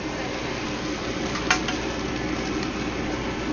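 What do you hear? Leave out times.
Thin roti dough sizzling on an oiled flat griddle over a steady low hum.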